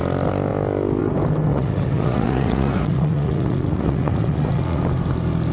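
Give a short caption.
KTM supermoto motorcycle engine, heard from the rider's seat, revving up and down over and over as it accelerates out of corners, shifts and slows for the next turn.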